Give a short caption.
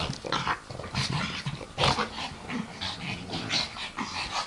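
Two pugs play-fighting.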